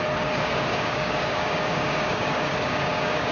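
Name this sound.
vehicle engine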